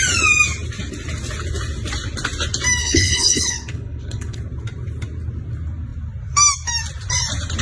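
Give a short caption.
Animal calls in several bouts.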